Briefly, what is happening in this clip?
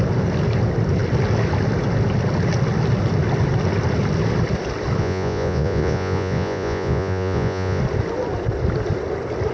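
Steady wind buffeting the microphone, mixed with the wash of distant surf on the lagoon.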